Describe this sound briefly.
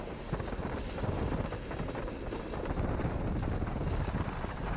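Steady heavy wind rush on a helmet-mounted camera's microphone, mixed with the rumble of a drift trike's wheels rolling on asphalt as it coasts downhill at speed.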